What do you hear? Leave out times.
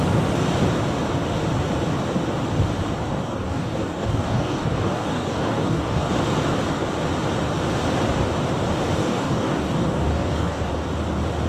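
Ocean surf washing and breaking over granite shore rocks, the noise swelling and easing with each wave.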